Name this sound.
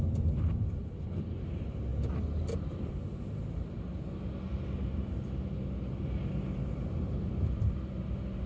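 car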